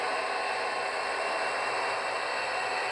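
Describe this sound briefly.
HO scale model freight train rolling past, a steady whirring noise of the cars' wheels on the rails and the locomotive's motor.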